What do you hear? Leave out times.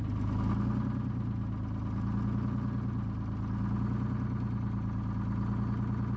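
Detroit Diesel 6-71 two-stroke diesel started up, heard at the bus's exhaust outlet.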